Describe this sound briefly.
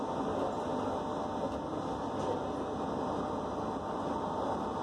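Airport people-mover train running at speed through a tunnel, heard from inside the front car: a steady running rumble of its rubber tyres on the concrete guideway, with a faint steady hum in it.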